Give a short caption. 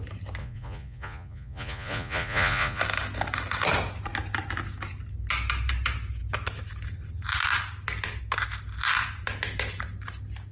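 Plastic toy kitchen pieces handled, tapped and scraped: irregular sharp clicks with a few scratchy, rasping stretches.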